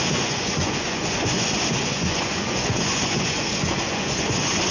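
RPM Basis 50 horizontal cartoner and its flighted infeed conveyor running, a continuous clatter of quick, irregular knocks over a steady hiss.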